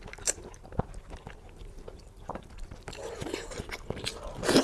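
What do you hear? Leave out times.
Close-miked eating.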